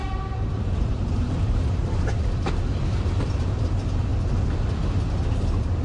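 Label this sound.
locomotive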